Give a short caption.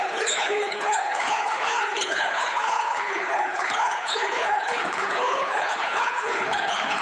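Live basketball game sound in a gymnasium: a ball dribbling and bouncing on the hardwood court, with a steady mix of players' and spectators' voices.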